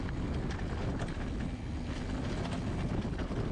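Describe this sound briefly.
Mountain bike's knobby tyre rolling over dirt and loose gravel, with the bike rattling over the bumps and wind on the microphone: a steady heavy rumble full of small clicks and knocks.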